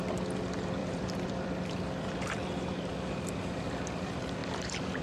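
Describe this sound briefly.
A small boat under way: a steady motor hum over the wash of water, with a few short, high chirps scattered through.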